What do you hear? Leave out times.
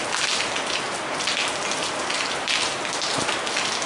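Steady rain falling, with many close drops pattering and ticking on hard surfaces.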